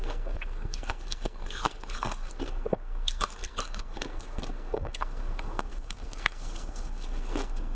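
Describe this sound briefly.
Mouthfuls of shaved ice crunched and chewed close to the microphone, a dense run of irregular icy cracks and crunches throughout. A metal spoon scrapes and clinks against the glass bowl between bites.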